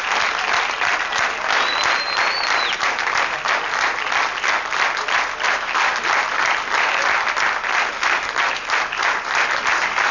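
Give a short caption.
Audience applauding.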